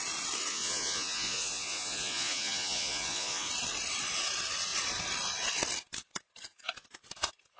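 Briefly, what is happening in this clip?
Drill press running, its bit cutting through a steel knife-handle blank with a steady hiss.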